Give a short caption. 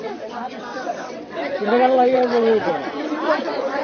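Indistinct talking throughout: several voices overlapping in chatter that no single line of speech stands out from.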